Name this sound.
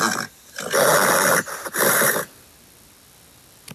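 horse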